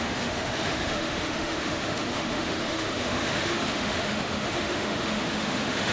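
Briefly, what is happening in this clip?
Self-loading concrete mixer's diesel engine running steadily under load as the machine works its loading bucket and moves.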